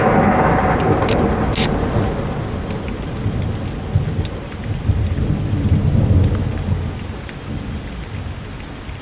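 Thunder rumbling low through steady rain. It swells about six seconds in and then dies away, with two sharp ticks in the first two seconds.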